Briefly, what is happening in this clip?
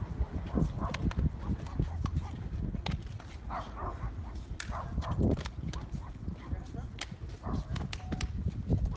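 Indistinct chatter among a small group of people, with many short clicks and knocks from shoes on concrete and pats on the back as they hug and shake hands, over a low rumble.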